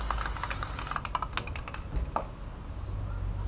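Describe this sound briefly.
Aerosol spray can hissing as matte black paint is sprayed onto a car wheel rim, in long bursts with many short breaks between them.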